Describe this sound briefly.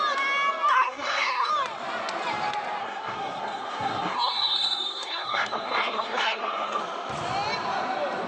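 Volleyball rally in a large indoor hall: ball hits and court knocks under players' and spectators' shouts and calls.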